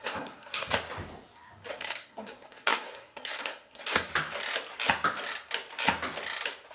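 Nerf Zombie Strike Scravenger lever-action dart blaster being slam-fired: the plastic lever is worked back and forth over and over, each stroke firing a dart. Sharp plastic clacks come about two a second.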